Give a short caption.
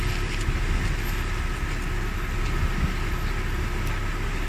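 A large agricultural crop-spraying drone flying its spraying pass.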